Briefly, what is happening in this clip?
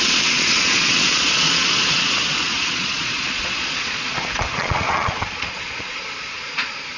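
Marley cooling tower's fan drive (electric motor, coupling shaft and gearbox) running on a test run after a gearbox repair, with a loud rush of air and a high whine.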